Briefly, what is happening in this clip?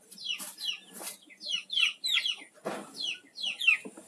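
Chickens.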